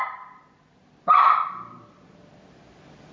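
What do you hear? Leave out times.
Dog barking repeatedly at cats on a laptop screen.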